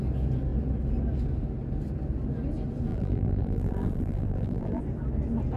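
Steady low rumble of a vehicle's engine and tyres heard from inside the cabin while cruising at highway speed, with faint talk in the background.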